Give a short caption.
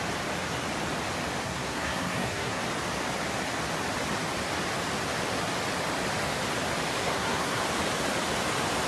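Rushing river water: a steady, even rush of whitewater that grows slightly louder through the stretch.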